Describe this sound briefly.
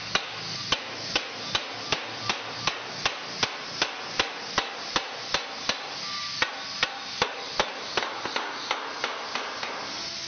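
Wooden mallet beating the edge of a galvanized steel sheet over a steel rail to fold a flange.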